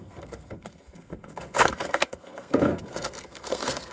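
Rustling and scraping of a cardboard box and its packaging as the contents are pulled out, in a few short bursts, the loudest about two seconds in.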